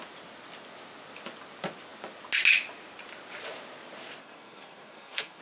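Dog-training clicker giving a sharp, loud double click (press and release) about two and a half seconds in, the marker signal of clicker training. Fainter single clicks come before and after it.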